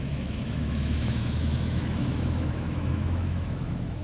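Steady low engine hum with a hiss, like a motor vehicle running nearby, easing off near the end.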